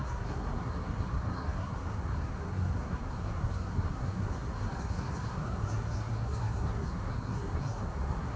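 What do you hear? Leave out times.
Outdoor park ambience: a steady low hum of distant traffic with small birds chirping now and then.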